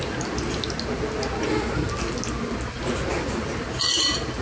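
Hands pressing wet, marinated fish pieces into place in a clay tagine: faint squishing and small clicks, with a short sharp noise about four seconds in, the loudest thing heard.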